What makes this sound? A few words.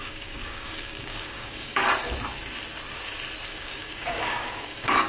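frying food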